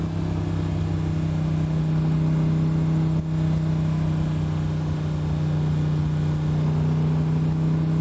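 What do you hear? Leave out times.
Backdraft RT3 roadster's custom Windsor-based Ford 445 ci V8, breathing through custom headers, running steadily at highway cruise, heard from the open cockpit with road noise.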